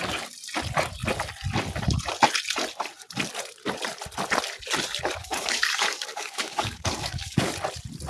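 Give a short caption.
Water splashing and pouring in an irregular run.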